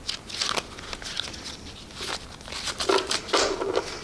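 A thick stack of paper $5 bills being riffled and bent in the hands, the notes rustling and crinkling in short, crisp crackles. These are sparse at first and grow louder about three seconds in, with a sharp paper snap near the end.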